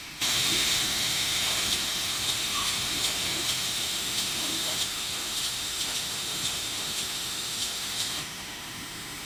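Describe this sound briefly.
Automatic bottled-water filling and capping line running, with a steady high hiss over the machinery.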